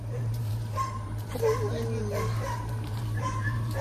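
A dog whining and yipping faintly in short pitched calls, the clearest about halfway through, over a steady low hum.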